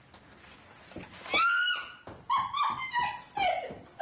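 High-pitched cries: one long, loud held cry about one and a half seconds in, then several shorter cries that fall in pitch.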